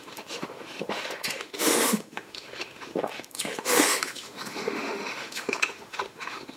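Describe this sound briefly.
A person eating noodles close to the microphone.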